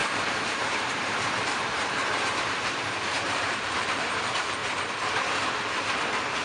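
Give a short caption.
A long freight train of loaded open coal wagons rolling past at speed, with steady wheel and rail rumble and clickety-clack, and now and then a brief high wheel squeal.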